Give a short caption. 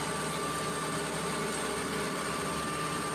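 Hydraulic earth-auger rig running steadily, engine hum with a steady high whine from the hydraulics, its level unchanging.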